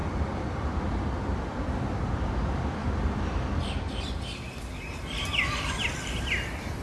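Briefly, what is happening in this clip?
Scattered bird chirps over a steady low background rumble.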